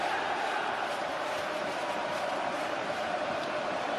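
Football stadium crowd cheering and singing, a steady dense wash of many voices.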